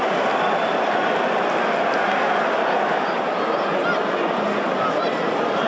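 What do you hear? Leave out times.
Football stadium crowd noise: the steady hubbub of many voices in the stands.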